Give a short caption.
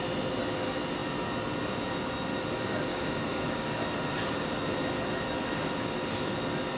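SPC flooring extrusion line running.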